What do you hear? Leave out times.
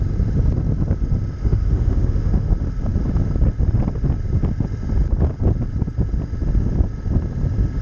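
Wind buffeting the microphone of a handlebar-mounted camera on a moving motorcycle, with the Royal Enfield Interceptor 650's parallel-twin engine running steadily underneath.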